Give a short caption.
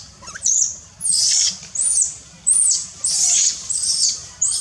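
Baby macaque screaming in distress.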